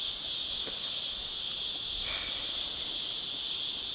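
A chorus of cicadas keeping up a steady, unbroken high-pitched drone.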